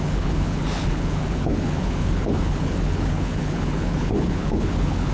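Marker pen writing on a whiteboard: about five short squeaky strokes as the letters go down, over a steady low hum.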